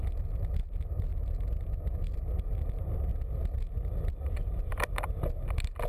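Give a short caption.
Steady low rumble of wind and road noise on the microphone of a camera riding on a moving bicycle, broken by a few short clicks or rattles.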